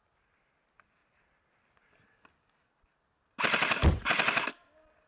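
Specna Arms SA-A08 electric airsoft rifle firing full auto for about a second, its gearbox cycling in a fast, loud rattle, with a dull thump partway through.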